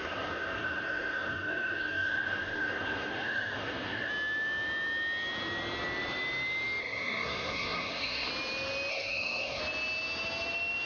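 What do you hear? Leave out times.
Rolls-Royce Pegasus turbofan of an AV-8B Harrier II Plus starting up: several whining tones rise steadily in pitch over a growing rush as the engine spools up.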